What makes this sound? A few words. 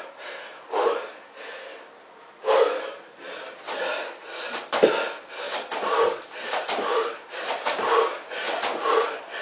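breathing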